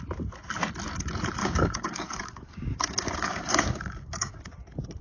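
Hard plastic wheels of a toddler's ride-on push car rolling over a concrete driveway: an irregular rattling clatter of many small clicks.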